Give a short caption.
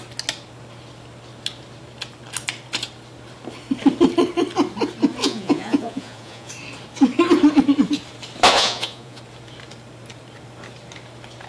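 Sharp clicks and snaps of crab-leg shells being cracked and picked apart while eating.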